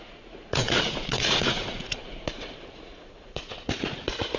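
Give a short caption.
Shotguns firing from several guns: scattered single shots, some sharp and near, others distant and crackling.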